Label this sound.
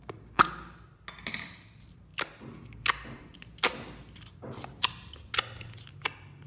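slime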